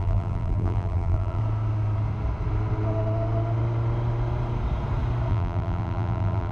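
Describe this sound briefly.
Kawasaki ZZR1400's inline-four engine running at steady road speed, its note drifting slowly up and down with the throttle, under a constant rush of wind noise.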